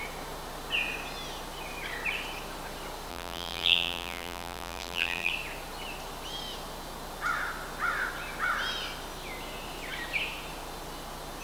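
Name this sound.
bird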